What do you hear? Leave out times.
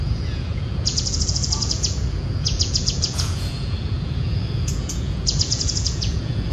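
Outdoor forest ambience.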